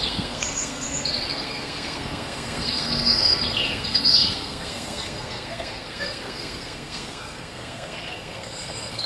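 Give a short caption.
Small birds chirping in short calls now and then over steady outdoor background noise.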